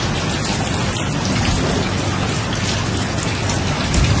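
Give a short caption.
Steady rain: a dense, even hiss dotted with small drop ticks.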